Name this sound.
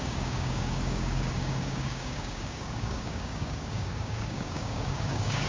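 street ambience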